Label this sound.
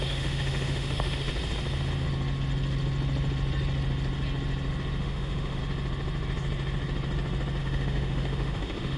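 helicopter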